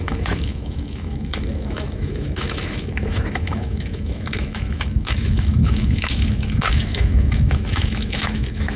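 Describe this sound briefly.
Crinkling and tearing of a foil sachet being handled and opened by hand, in scattered small crackles and clicks over a low rumble.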